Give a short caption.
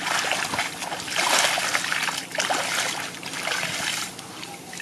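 Bare feet treading through a shallow muddy puddle: irregular sloshing and splashing of muddy water, with a few sharp splats.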